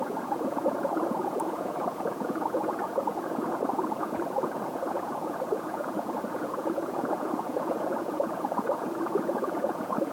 Soundscapes > Nature
Underground water Jiptik
16/08/25 - Alay Mountains, Kyrgyzstan Recording of a stream flowing under the rocks. Sadly a lot of self-noise from microphone Zoom H2N
mountains, river, stream, water